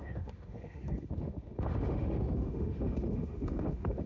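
Tennis ball struck by rackets in a doubles rally, a few sharp hits. About two seconds in, a loud rumbling of wind on the microphone sets in suddenly.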